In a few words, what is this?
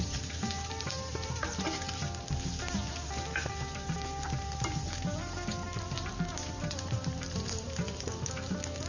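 frying food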